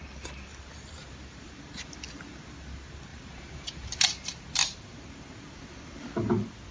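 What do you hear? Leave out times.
A Maltese dog's claws clicking on a wooden floor as it moves.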